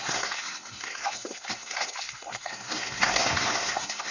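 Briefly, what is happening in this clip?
Water splashing and trickling in a tilapia hatchery tank as female tilapia are handled over a hand net, water pouring from a held fish's mouth as its eggs are flushed out into the net. The splashes come irregularly throughout.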